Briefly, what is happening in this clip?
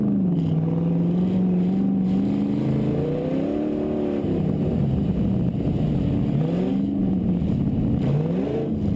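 Ute engine revved up and down over and over as the ute is driven hard around a cone course on grass.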